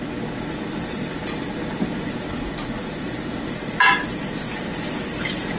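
Hot water poured from a small ceramic measuring cup into a glass baking dish of Jello powder, with light clinks and one sharp ringing clink of the cup against the dish about four seconds in.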